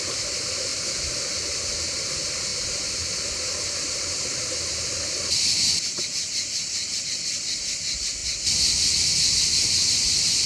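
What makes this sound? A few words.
outdoor ambience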